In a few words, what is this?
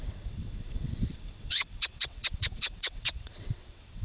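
kissing sound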